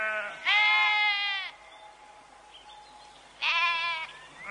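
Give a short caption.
Sheep bleating.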